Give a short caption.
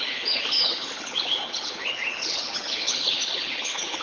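A dense chorus of many small songbirds chirping and twittering without pause, high-pitched, over a faint steady hiss.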